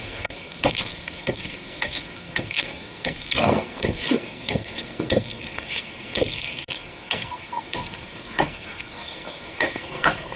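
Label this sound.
wood chopping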